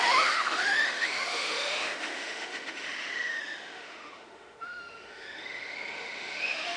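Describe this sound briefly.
Traxxas Stampede 4x4 VXL radio-controlled monster truck's brushless electric motor whining, its pitch rising and falling as it speeds up and slows down, with a hiss from the drivetrain and tyres. It swells and fades in about four loud passes as the truck drives toward and away from the listener.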